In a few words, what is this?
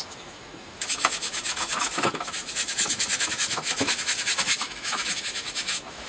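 toothbrush scrubbing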